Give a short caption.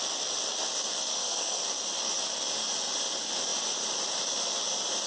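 Steady, loud hissing noise from shipyard machinery or power tools at work.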